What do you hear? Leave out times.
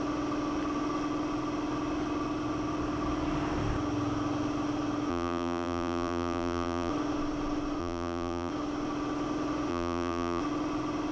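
An engine idling steadily at an even speed, with a few light knocks.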